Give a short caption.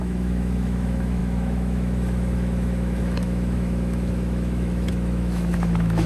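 The BMW 740i's turbocharged 3.0-litre inline-six idles steadily as a low hum heard inside the cabin.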